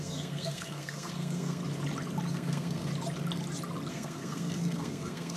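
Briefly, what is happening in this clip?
Small garden bubbler fountain trickling and splashing steadily, with a low hum underneath.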